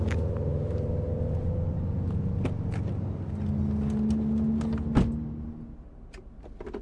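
A vehicle engine idling with a steady hum, and a car door shutting with a single knock about four and a half seconds in. After that it goes quieter, with a few light clicks near the end.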